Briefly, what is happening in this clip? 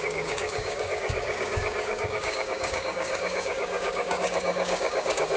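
Polar Express toy train running on its plastic track.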